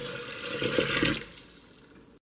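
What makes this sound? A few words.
water tap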